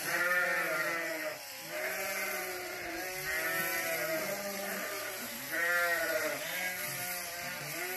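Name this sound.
sheep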